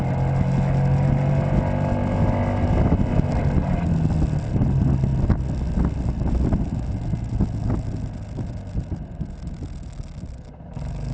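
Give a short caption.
Citycom scooter's engine running under way, with wind on the microphone.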